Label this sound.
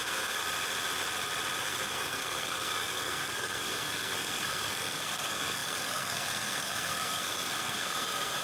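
A/C compressor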